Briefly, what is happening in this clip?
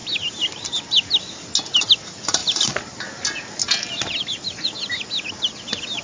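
A flock of young chickens peeping and clucking in many short, high chirps as they peck at grain.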